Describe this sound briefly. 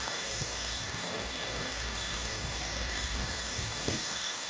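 Dyson V10 Animal cordless vacuum running at full suction with its mini motorised rotating-brush head pushed over trunk carpet, picking up sand: a steady rushing whine with a few constant high tones.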